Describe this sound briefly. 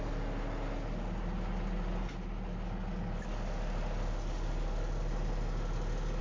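International 4700 garbage truck's DT466 diesel engine running steadily, heard from the cab.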